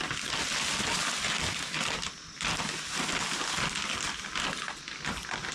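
Dry, half-rotted leaf litter crackling and rustling as it is sorted through by hand, mixed with the crinkle of plastic grow bags being handled. There is a brief lull about two seconds in.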